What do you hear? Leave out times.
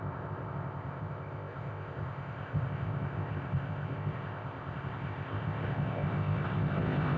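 Airbus A330-300 twin-engine jet airliner taking off at full thrust.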